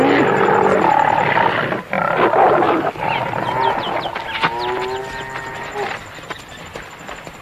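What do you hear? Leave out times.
Wild animals calling during a clash between hippos and a lion.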